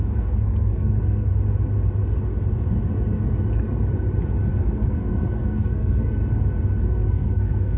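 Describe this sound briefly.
Jet airliner's engines heard from inside the cabin as the plane taxis on the ground: a steady low drone with a thin, steady high whine over it.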